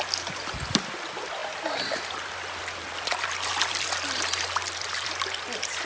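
Shallow creek water running over stones, with splashing and trickling as a kettle is dipped into the water and poured out.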